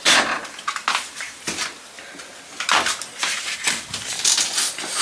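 Irregular rustling and crinkling with scattered sharp clicks and scrapes, the sound of things being handled close by; it goes quiet for a moment about two seconds in, then gets busier toward the end.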